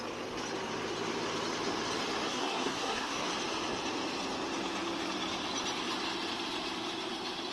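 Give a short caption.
Massey Ferguson 4299 tractor pulling a John Deere 592 round baler through alfalfa, its engine and the baler running loud and close.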